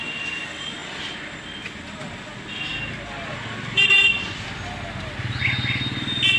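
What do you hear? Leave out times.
Road traffic with vehicle horns tooting again and again.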